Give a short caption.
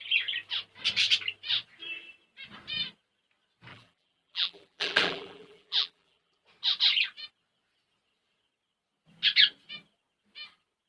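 Finch nestlings chirping in short bursts of rapid, high notes separated by silent pauses.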